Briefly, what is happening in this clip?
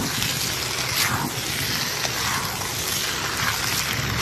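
Chicken, potato and peppers sizzling in a pan coated in braising sauce while being stir-fried, with repeated short scrapes and knocks of a spatula against the pan.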